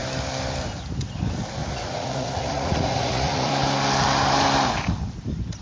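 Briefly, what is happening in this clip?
Corded electric lawn mower motor running with a steady hum.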